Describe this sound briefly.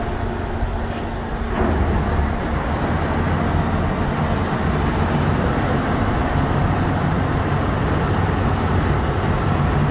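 A ferry's engines and machinery give a steady low rumble.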